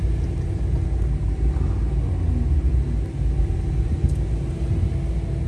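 Strong wind buffeting the microphone in a heavy low rumble, over a car engine running steadily as an SUV sits stranded in deep snow.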